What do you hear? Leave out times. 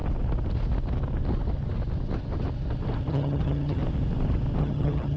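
Steady wind rush on the microphone of a moving motorcycle, with road and engine rumble underneath.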